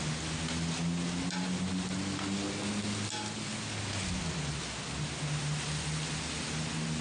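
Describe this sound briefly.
Oiled corn tortillas and carne asada sizzling on a hot Blackstone steel griddle.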